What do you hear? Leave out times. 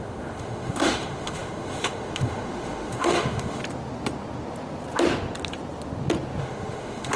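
A Nature Xplore machete chopping into a dry, very hard log.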